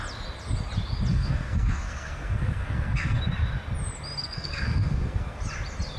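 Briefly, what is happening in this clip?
Scattered short, high bird calls and chirps over a constant low rumble of sea and wind on the shore.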